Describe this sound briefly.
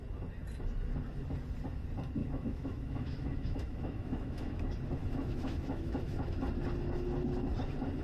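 Electric train gathering speed, heard from on board: a motor hum that grows steadily louder, with wheels clicking over rail joints and the station points.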